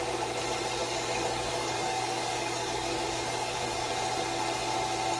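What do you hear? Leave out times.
Drill press running steadily, spinning a homemade suede-covered wooden burnishing wheel with the edge of a leather belt held against it to burnish wax into the edge; an even, unchanging motor hum.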